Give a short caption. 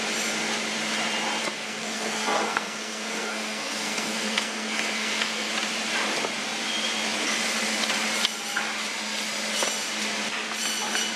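Machinery noise in a frozen-tuna processing plant: a steady machine hum under repeated knocks and clatter of hard objects.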